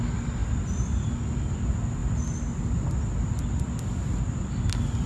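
Insects droning steadily in one high, continuous tone over a low outdoor rumble, with a single sharp click about five seconds in.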